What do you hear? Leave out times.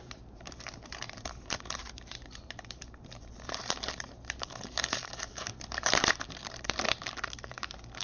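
Foil-and-plastic card pack wrapper crinkling and being torn open by hand, in two busy stretches of dense crackling with a quieter spell of handling between them.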